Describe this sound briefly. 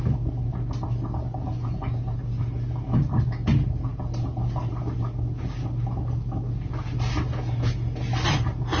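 Kitchen clatter: a few scattered knocks and clinks.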